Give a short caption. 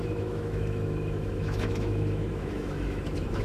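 Boat motor running steadily at an even speed.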